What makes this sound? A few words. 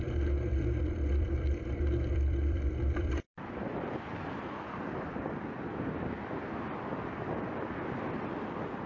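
wind noise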